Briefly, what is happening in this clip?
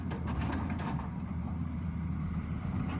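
Tata Hitachi 220 excavator's diesel engine running steadily under working load. Several clusters of knocks and scrapes from the steel bucket digging into rocky soil break through it.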